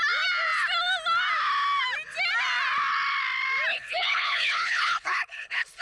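A thrill-ride rider screaming in a series of long, high, wavering screams with brief breaks for breath, getting choppier near the end.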